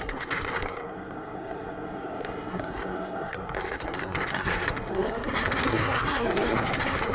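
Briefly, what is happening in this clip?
Car engine and road noise, loud and dense, with several louder rushing surges.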